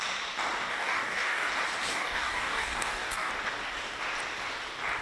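A congregation applauding: many hands clapping steadily, fading away near the end.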